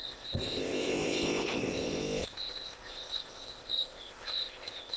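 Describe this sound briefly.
Cicadas singing in a steady chorus, a high buzz that pulses rapidly.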